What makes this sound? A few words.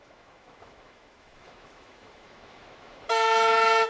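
train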